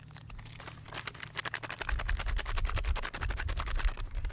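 Seasoning packet being shaken over a bowl of chicken: a few scattered ticks, then a fast run of rattling ticks, about ten a second, for some three seconds, with soft low knocks from handling and a short louder knock near the end.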